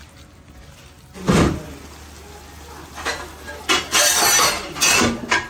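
Kitchen cookware sounds: a single knock about one and a half seconds in, then a wooden spatula stirring and scraping chicken pieces in a frying pan in quick, irregular strokes.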